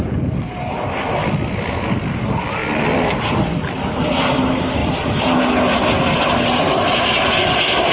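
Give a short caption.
Radio-controlled scale model of a Pilatus Porter with a turbine driving its propeller, running and getting louder as power comes up for the taxi.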